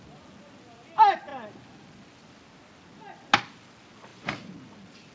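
A short shouted call, then a single sharp knock about two seconds later, followed by two fainter knocks.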